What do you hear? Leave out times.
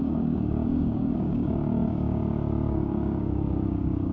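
Honda CT125 Hunter Cub's air-cooled single-cylinder engine running steadily while riding a dirt trail. The note rises and dips a little with the throttle.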